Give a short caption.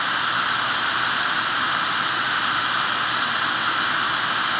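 Steady, even hiss of room tone and microphone noise, with no other sound.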